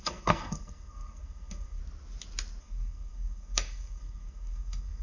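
Scattered small clicks and taps as a Hope Tech brake lever assembly is handled and a retaining clip is pushed into place by hand, the sharpest click about four seconds in. A low steady hum runs underneath.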